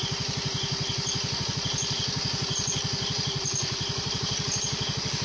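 An engine idling nearby: a steady low putter of about ten even beats a second.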